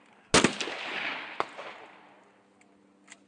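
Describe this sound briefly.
Scoped AR-style semi-automatic rifle fired from a bipod.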